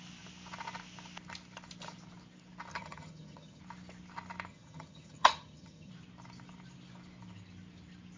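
Lovebird's beak nibbling and tugging at a cotton rope perch: soft, scattered small clicks and ticks, with one sharper click a little past the middle, over a faint steady hum.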